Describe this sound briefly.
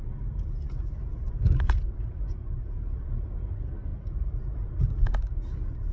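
Steady low rumble of a car's interior.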